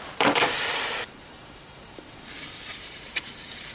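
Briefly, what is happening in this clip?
Workbench handling sounds: a few short knocks and clatters of a plastic set square, ruler and marker pen being picked up and set down.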